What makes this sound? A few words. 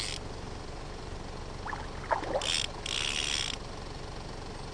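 fly line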